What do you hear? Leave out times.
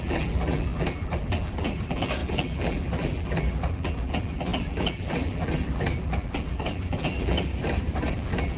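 Freight train of open-top hopper cars rolling steadily past close by: continuous wheel-on-rail rumble with rapid clicks of wheels passing over rail joints.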